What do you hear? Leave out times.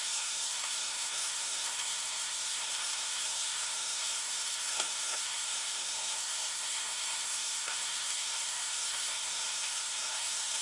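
Steady hiss of background recording noise with a faint constant hum-like tone, broken by a few faint sharp clicks.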